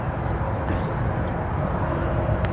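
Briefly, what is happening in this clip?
Airliner engines running at a distance.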